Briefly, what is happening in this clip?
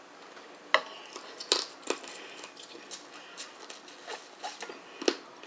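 Crab leg shells being snapped and picked apart by hand: a string of sharp cracks and clicks with smaller ticks between.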